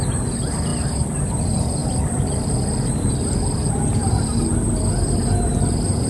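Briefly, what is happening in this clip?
Insects in the wild: a steady high-pitched buzz.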